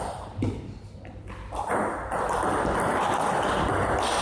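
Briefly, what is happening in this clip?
Table tennis ball clicking off rackets and bouncing on the table during a serve and rally.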